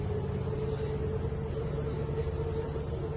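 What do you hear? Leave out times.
Mercedes-Benz O405N2 city bus with a ZF Ecomat 5HP automatic gearbox, heard from inside the passenger cabin while driving at a steady pace: a low, even engine and driveline drone with a steady whine over it.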